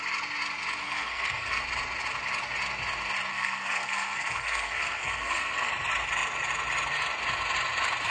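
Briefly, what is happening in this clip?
HO scale model diesel switcher running along the track with freight cars behind it: the steady mechanical whir of its small motor and gearing, with the wheels rattling on the rails. It grows slowly louder as it comes closer.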